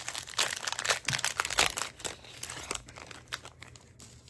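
A trading-card booster pack wrapper being torn open and crinkled by hand: a dense run of crackles that thins out about four seconds in.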